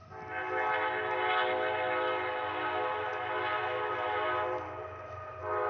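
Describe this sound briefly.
Train horn blowing.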